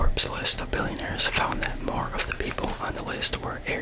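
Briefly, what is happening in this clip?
A man whispering close to the microphone, crisp consonants and breaths, with no voiced speech.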